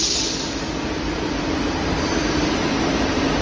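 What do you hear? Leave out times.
Doosan Puma 2600 CNC lathe running with a steady machine hum.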